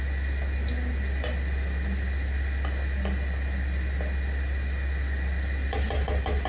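Spoon stirring thick soup in a coated pot, with a couple of faint clicks, then a quick run of about six sharp knocks of the spoon against the pot near the end. A steady low hum runs underneath.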